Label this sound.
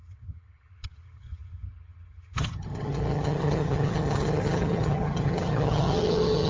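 chainsaw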